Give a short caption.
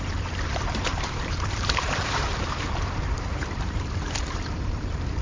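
Wind rumbling steadily on the microphone over small waves lapping against shoreline rocks.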